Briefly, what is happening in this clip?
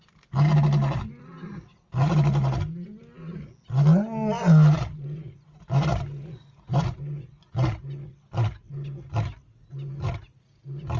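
Male lion roaring.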